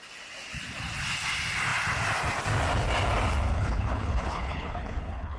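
Fighter jet's engines taking off and climbing away, the jet noise swelling from the start and loudest around the middle, with wind buffeting the microphone.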